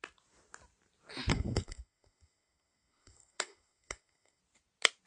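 A Samsung Galaxy S4 phone being handled: a dull thump about one and a half seconds in, then a few sharp, separate clicks.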